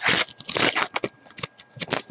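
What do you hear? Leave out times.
Foil sticker packet crinkling and crackling in a string of sharp bursts as it is handled and torn open.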